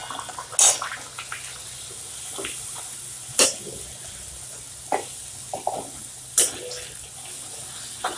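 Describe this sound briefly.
Pooris frying in hot oil in a metal kadhai, a faint steady sizzle, with scattered sharp clicks and clinks of a metal slotted spoon against the pan.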